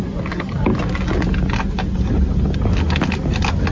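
New York City subway train running on the rails: a steady low rumble with a string of sharp clacks and squeals from the wheels on the track.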